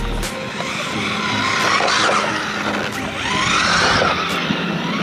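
Brushed electric motor of a 1/16-scale RC drift car whining in two bursts, about two and four seconds in, its pitch rising and falling with the throttle, over the hiss of the small tyres sliding on the pavement.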